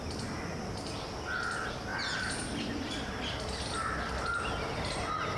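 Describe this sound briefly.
Outdoor birdsong ambience: short bird calls at uneven intervals over a steady high hiss.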